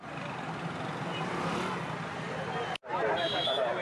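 Road traffic noise with a steady hum of vehicle engines, cut off abruptly about three seconds in. Then people talking over the traffic, with a brief high-pitched tone.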